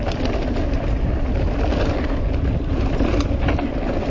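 Riding noise over rough ground: a steady low rumble with frequent rattling clicks.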